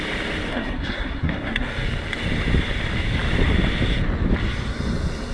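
Wind buffeting the microphone over the rumble of a mountain bike rolling fast along a dirt trail, with a few light rattles. It grows louder about halfway through, then eases near the end.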